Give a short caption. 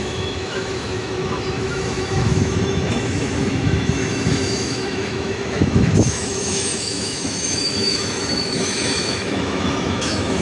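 Long freight train of loaded Talbot-type hopper wagons rolling past at speed, wheels clattering over rail joints with a run of sharp clicks.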